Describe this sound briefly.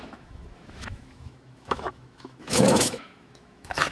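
Knocks and handling sounds.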